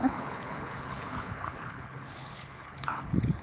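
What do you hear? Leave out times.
Leafy branch rustling and twigs cracking as a dog drags and worries a large stick through the grass.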